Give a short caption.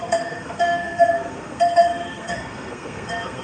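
Metal livestock bell clanking in irregular runs of strokes, each ringing at the same clear pitch.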